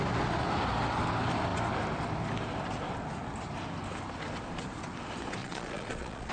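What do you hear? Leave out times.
A car passing along the street.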